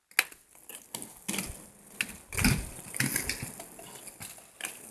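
Dead silence for under a second, then irregular clicks, knocks and rustling from a handheld camera being handled and swung about.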